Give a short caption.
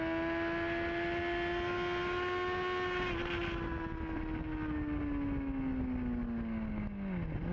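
Racing motorcycle engine heard from onboard at high revs, with wind rushing past.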